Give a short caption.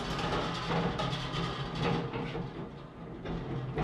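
A heavy steel brewing stand on castors, loaded with stainless steel pots and a control panel, being rolled and manoeuvred across the floor. The castors rumble and the metal frame and pots rattle and clatter throughout.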